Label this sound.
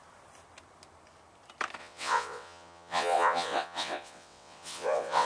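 gagging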